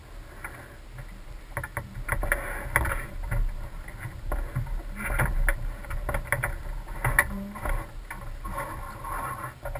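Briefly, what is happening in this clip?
Wind rushing and buffeting over a wing-mounted camera housing on a light aircraft, in uneven gusts over a low rumble from the muffled engine.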